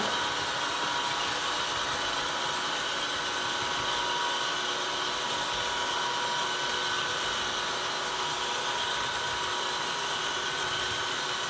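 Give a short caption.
HO scale model freight train rolling past: a steady whir of metal wheels on the track.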